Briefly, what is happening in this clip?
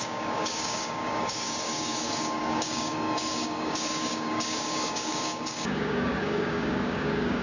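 Compressed-air paint spray gun hissing as it sprays paint onto a car body shell.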